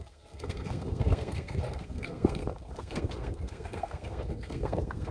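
Wind buffeting the microphone, a rough, uneven low rumble.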